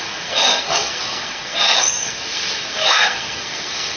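A person breathing hard and rhythmically through the nose in qi gong breathing, with a strong rush of breath about every second and a quarter, paced with swinging arm movements.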